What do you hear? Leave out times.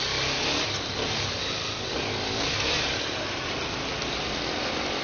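Honda CB300R's single-cylinder engine running as the motorcycle filters between lanes of slow traffic, with steady wind noise rushing over the microphone.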